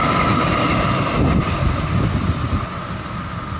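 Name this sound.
light rail train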